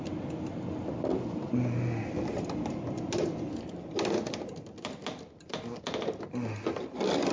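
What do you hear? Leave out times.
Irregular clicks, taps and knocks of hands handling a small plastic condensate pump and its tubing and wires, over a low steady hum.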